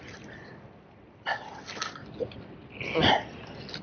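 A handful of short, breathy human sounds, sharp exhales and grunts of effort, the loudest about three seconds in, from an angler straining to bring in a hooked fish.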